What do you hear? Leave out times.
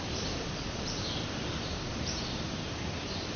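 Steady outdoor background noise with small birds chirping.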